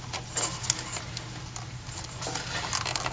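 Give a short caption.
Hands handling a wire splice and electrical tape: scattered small clicks and rustles, over a steady low hum.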